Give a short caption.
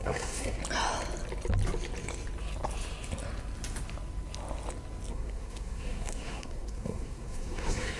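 Close-up eating sounds of a person biting into and chewing a McDonald's Big Mac: small wet mouth clicks and chewing noises.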